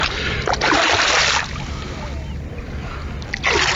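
Water splashing in shallow sea water, twice: a louder splash about a second in and another near the end, with spray thrown up.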